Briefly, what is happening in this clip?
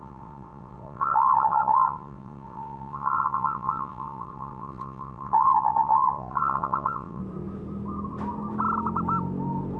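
Crossbred zebra dove (perkutut) cooing.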